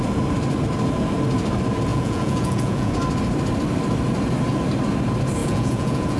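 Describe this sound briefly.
Airbus A330-200 cabin noise during the descent to land: the steady low drone of the engines and rushing air.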